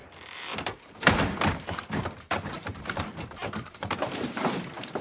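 A tall wooden dresser toppling over and landing with a heavy thud about a second in, followed by a run of irregular knocks and thumps.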